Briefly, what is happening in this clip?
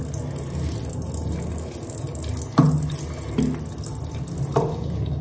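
Tap water running into a bathroom sink while a facial cleansing brush is rinsed under it, with a few light knocks.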